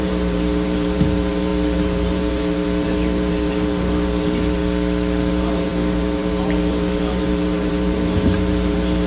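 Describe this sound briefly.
Steady electrical mains hum in the audio feed: a low buzz made of several steady tones, with nothing else clearly heard over it.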